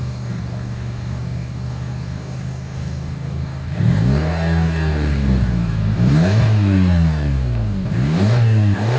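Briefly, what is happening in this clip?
2023 Toyota Camry XSE's exhaust, heard from behind the quad tips: the engine idles just after start-up.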